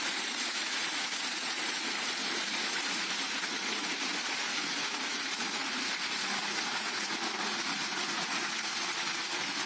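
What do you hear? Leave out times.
Fountain jets spraying up and splashing back into the basin: a steady, unbroken rush of falling water.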